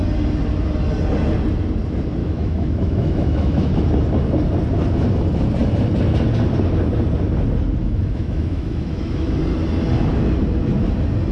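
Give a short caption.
Long freight train of autorack cars rolling slowly past: a steady rumble of steel wheels on the rails.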